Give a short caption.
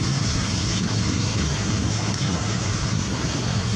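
Steady rushing wind noise on the microphone, heaviest in the low end and unbroken throughout.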